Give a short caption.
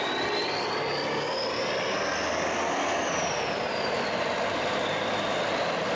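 Vintage Brockway diesel trucks driving by at close range, engines running loud and steady.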